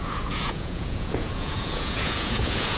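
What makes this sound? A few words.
handling noise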